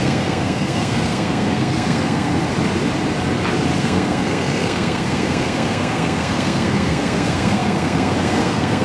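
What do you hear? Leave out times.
A sheet-fed offset printing press with a UV drip-off coating unit running at production speed.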